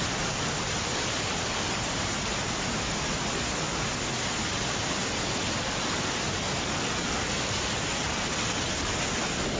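Steady rush of whitewater rapids, heard from a kayak in the current.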